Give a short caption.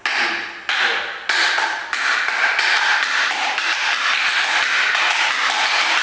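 Fighting sticks clacking against each other in a kung fu stick drill, echoing off concrete.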